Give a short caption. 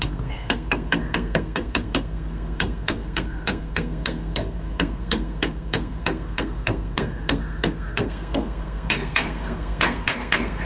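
Small hammer tapping a new crankshaft oil seal into the flywheel end of an air-cooled VW engine case.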